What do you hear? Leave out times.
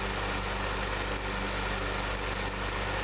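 Snapper walk-behind mower's Briggs & Stratton overhead-valve engine running steadily under load while cutting grass.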